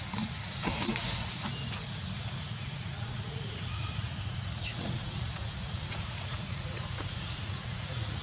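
Steady high-pitched insect chorus, two shrill tones held without a break, over a low rumble. A sharp click about a second in, the loudest sound, with a couple of fainter clicks around it.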